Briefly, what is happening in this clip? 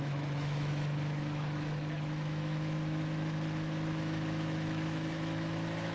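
Multi-engine modified pulling tractor, its supercharged engines at full throttle hauling a pulling sled.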